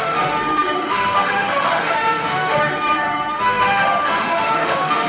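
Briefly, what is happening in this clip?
Change ringing on a ring of eight church bells with a 20 cwt tenor, heard from outside the tower: an unbroken, evenly paced stream of bell strikes, with the rounds and changes running on without pause.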